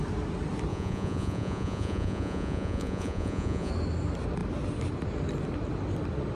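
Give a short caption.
Steady city traffic rumble, with a few brief high chirps over it.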